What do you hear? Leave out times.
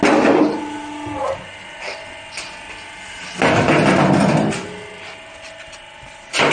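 Steel oil-drum cutting machine at work.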